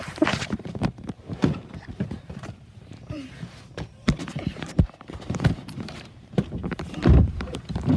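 Irregular clicks and knocks as a car's chrome interior door handle and door panel are pulled and handled, with a sharp click about four and a half seconds in and a heavy thump about seven seconds in.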